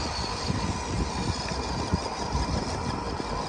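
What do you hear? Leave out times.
Electric drive motor and gearbox of an Amewi Gallop 2 RC crawler whining as it drives over soil and climbs a dirt slope, with a faint steady high whine running under the noise.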